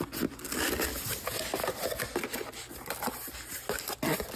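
A cardboard box being opened and handled by hand, with a series of short cardboard clicks, taps and scrapes as the lid is lifted and the contents are shifted.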